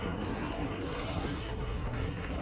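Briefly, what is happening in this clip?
Yamaha YZ250 two-stroke motocross bike's engine being ridden hard, its revs rising and falling through the gears over a constant rushing noise.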